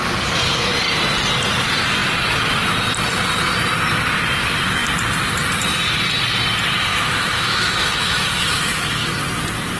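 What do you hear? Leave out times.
Claas Jaguar 970 forage harvester's large diesel engine running with a steady low drone, slowly fading as the machine drives away.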